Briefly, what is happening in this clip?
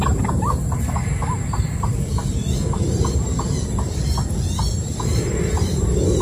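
Caged decoy white-breasted waterhen calling.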